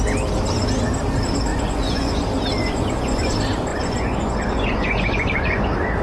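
Small birds chirping outdoors, short rising and falling calls with a fast, high repeated trill, over a steady low background rumble.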